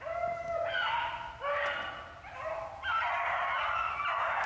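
A pack of rabbit hounds baying on a rabbit's trail: long drawn-out bawls, several dogs at once, getting louder about three seconds in as the pack comes closer.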